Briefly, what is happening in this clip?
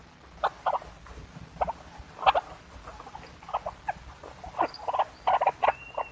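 White-breasted waterhens at a cage trap, quiet and irregular short soft ticks and clucks as the birds move about.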